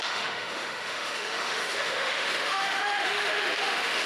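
Ice hockey in play in an arena: a steady hiss of skates on the ice with scattered sharp clacks of sticks and puck, and spectators' voices.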